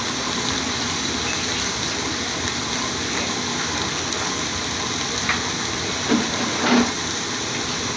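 Steady low hiss of chopped spinach and onions cooking in a pan over a low gas flame. A brief louder noise comes about six and a half seconds in.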